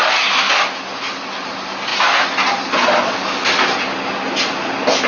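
Kitchen clatter: sharp clicks and knocks of dishes or utensils being handled, in three short clusters, over a faint steady hum.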